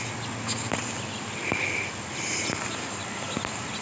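Near-quiet background: a steady faint high whine, sharp clicks about once a second, and a couple of faint short chirps.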